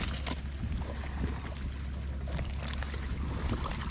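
Strong wind buffeting the microphone in a steady low rumble, with short rustles and clicks from a soft cooler bag being unzipped and opened by hand.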